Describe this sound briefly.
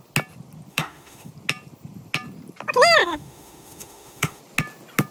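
Cleaver chopping raw squirrel meat on a thick wooden plank.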